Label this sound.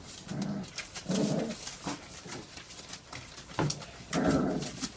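puppy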